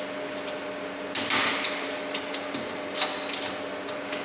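Threaded circular cable connector being pushed into a panel socket and screwed tight: a string of small clicks and taps, the loudest a pair about one and a half seconds in, over a steady low hum.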